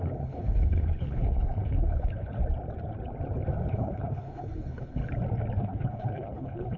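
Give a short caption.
Scuba diver breathing through a regulator, heard underwater: a low, bubbling rush of exhaled air.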